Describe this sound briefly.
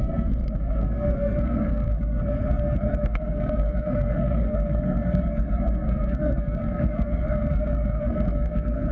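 Steady rush of wind and tyre rumble picked up by a GoPro camera on a mountain bike rolling fast downhill on asphalt, with a steady whistling hum over the low noise.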